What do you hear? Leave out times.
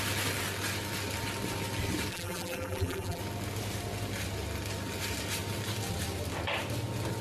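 Wooden spatula scraping and spreading mashed potato and salt cod in a ceramic baking dish, a soft continuous scraping.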